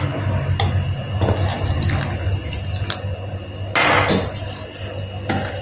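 A metal spoon clinks against a stainless steel bowl while flour and grated beetroot are mixed. About three and a half seconds in, water is poured in from a glass with a short splash, the loudest sound here, to loosen the dry mix into batter.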